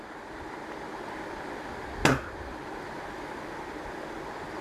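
A fishing rod swishing through the air in a single quick cast about two seconds in, over a steady rushing hiss.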